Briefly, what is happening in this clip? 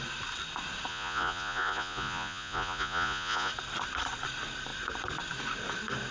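Irregular light clicks, taps and knocks, a dozen or more scattered unevenly.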